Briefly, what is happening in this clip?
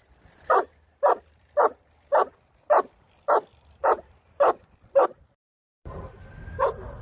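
A small dog barking over and over.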